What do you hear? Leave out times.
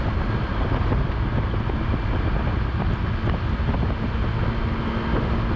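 Motorcycle running at cruising speed on the open road, its engine a steady hum under loud wind rush buffeting the microphone.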